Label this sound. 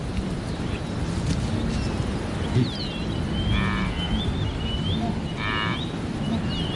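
wildebeest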